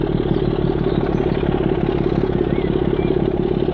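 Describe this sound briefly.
Class 24 diesel locomotive's six-cylinder Sulzer engine working under load as it hauls its train away from a station stop.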